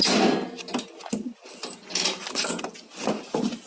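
Short clicks and rustles of objects being handled, with one louder knock or rustle just after the start and faint voices in the room.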